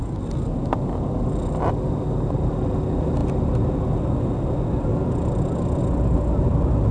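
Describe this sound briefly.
Steady road and engine rumble heard from inside a moving car's cabin.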